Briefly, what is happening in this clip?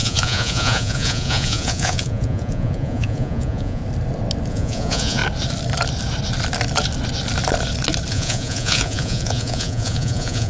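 Hands crushing water-soaked red gritty dirt bricks in a bucket of muddy paste: wet crumbling and crunching with many small sharp crackles.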